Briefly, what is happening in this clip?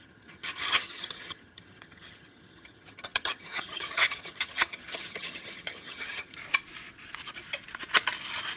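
Small cardboard valve box being handled and opened by hand: an irregular run of short card clicks, scrapes and rustles.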